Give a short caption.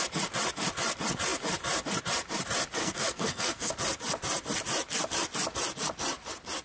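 Hand pruning saw cutting through a live hazel stem.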